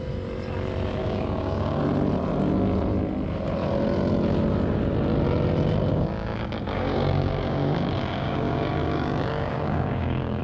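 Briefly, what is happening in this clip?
Several Royal Enfield 650 parallel-twin race motorcycles at full throttle going round a road course, their overlapping engine notes climbing and dropping in pitch.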